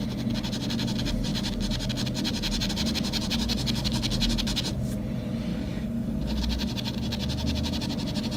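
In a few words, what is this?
pen on paper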